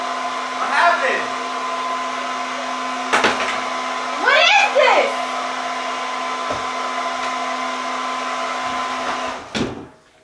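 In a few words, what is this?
hair dryer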